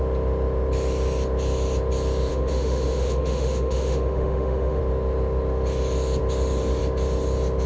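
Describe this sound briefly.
HVLP air spray gun hissing in short bursts, on and off many times, as its trigger is worked to spray paint onto steel wheels. A steady hum runs underneath.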